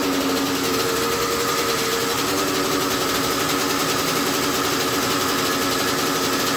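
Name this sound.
dirt bike engine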